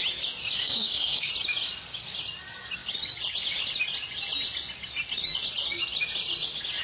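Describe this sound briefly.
Many small birds chirping and twittering together in a dense, continuous chorus.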